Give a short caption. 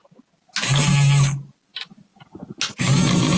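Small electric motors of a radio-controlled model forklift whirring. The whirring comes in short bursts broken by sudden silences.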